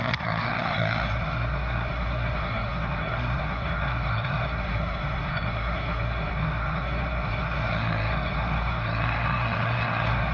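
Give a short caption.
Small two-stroke petrol engine of a 1/5-scale HPI Baja 5B RC buggy running close to the onboard camera, its pitch mostly steady, with a few short knocks and clicks as the car is handled.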